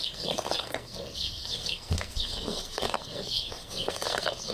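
A male lion chewing and crunching through the head and bones of a raw fish, with irregular sharp cracks, the loudest about three seconds in. Steady high chirping runs in the background.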